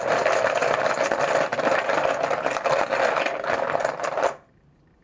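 Team-logo poker chips rattling and clacking against each other as they are shaken and stirred in a container, mixing them for a random draw. The dense clatter stops suddenly about four and a half seconds in.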